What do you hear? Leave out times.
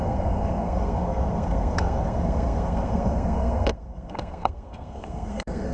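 Spray booth air-handling fans running: a steady rush of moving air with a low hum.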